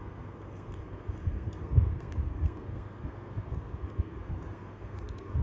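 Two kittens crunching dry kibble, with irregular small clicks and soft knocks of food and teeth against their ceramic bowls, over a steady background hiss.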